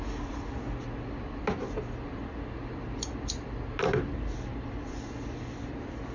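A few sharp clicks from small spring thread snippers, the loudest a quick double click a little past halfway, with a soft rustle of thread and cloth being handled in between.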